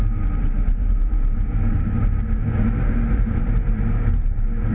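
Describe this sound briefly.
Komatsu PC308 excavator's diesel engine running steadily, heard from the cab, its note wavering slightly now and then.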